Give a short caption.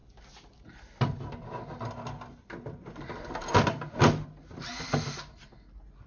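A handheld electric screwdriver running in several short spells while driving the mounting screws of a power supply into a PC case, among clicks and knocks as the metal unit is handled into place.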